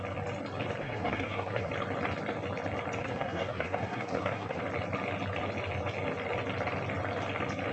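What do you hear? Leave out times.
Soyabean and potato curry simmering in a kadhai covered with a steel plate, a steady bubbling.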